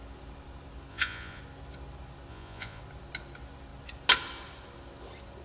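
A few separate sharp metallic clicks from a torque wrench as an ATV's oil drain plug is tightened to 12 ft-lbs, the loudest just after four seconds in.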